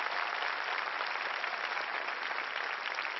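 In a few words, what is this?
audience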